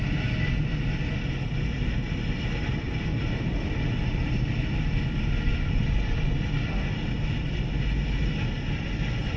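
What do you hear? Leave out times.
Steady low rumble of road and engine noise heard from inside a car driving through a road tunnel. It is even throughout, with small swells in loudness.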